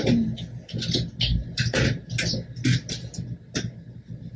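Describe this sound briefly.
Tombow Fudenosuke hard-tip brush pen writing on journal paper: a scatter of short, irregular scratches and soft taps as each letter stroke is drawn and the tip lifts and touches down.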